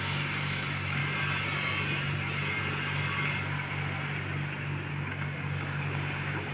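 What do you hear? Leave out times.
Stick (shielded metal arc) welding the root pass on a steel pipe joint: a steady crackling, sputtering hiss from the arc over a constant low engine hum.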